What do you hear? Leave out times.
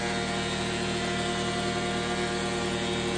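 Makita portable thickness planer running under load as a wooden board feeds through, a steady machine whine with cutter-head noise.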